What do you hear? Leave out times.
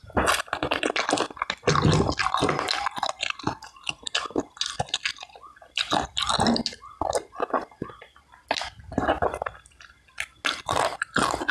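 Close-up mouth sounds of a person eating whole boiled spiced chicken (ayam ingkung) by hand: wet chewing and biting with crunchy bites, in irregular clusters with short pauses.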